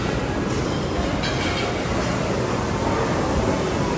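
Steady background din of a busy buffet restaurant, an even, unbroken noise with no clear voices.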